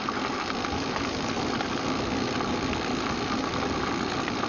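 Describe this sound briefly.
Steady riding noise from an e-bike on the move.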